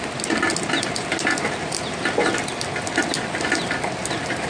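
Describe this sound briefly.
Light rain falling on leaves: a steady hiss dotted with many separate drops pattering and clicking irregularly.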